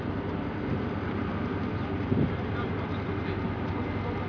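Engines of a high-speed passenger catamaran running steadily at the pier: a constant mechanical hum with steady low tones, with one brief louder swell about halfway through.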